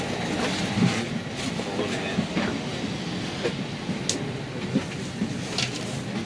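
Inside an Airbus A320neo cabin during boarding: a steady low hum, with murmured passenger voices and scattered short clicks and knocks.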